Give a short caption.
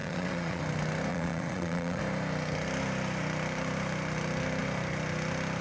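Small petrol engine of a walk-behind rotary tiller running steadily under load as its tines churn garden soil.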